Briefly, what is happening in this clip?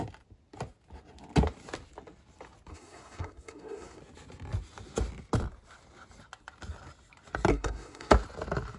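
Hands opening a cardboard liquor box: paperboard flaps scraping, rustling and tearing.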